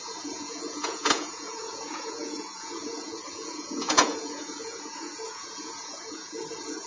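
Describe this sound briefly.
Steady hiss of water boiling in the pot under an aluminium steamer plate, with a few sharp clicks as plastic lids filled with rice-papad batter are set down on the metal plate.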